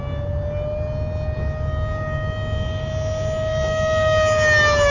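Whine of the 64 mm electric ducted fan on a BlitzRCWorks F-117 RC jet in flight. It grows louder as the jet passes close, about four to five seconds in, and its pitch drops as it goes by.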